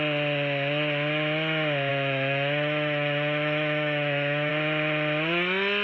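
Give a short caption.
Two-stroke chainsaw under load, cutting into the trunk of a standing maple. The engine note sags and picks up again as the bar is worked in the wood.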